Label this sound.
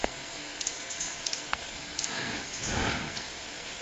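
computer mouse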